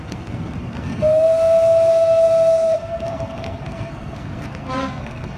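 Steam locomotive whistle blowing one long steady blast of about two seconds, starting about half a second in, its tone lingering faintly afterwards, then a short toot near the end. The train's running noise sounds underneath.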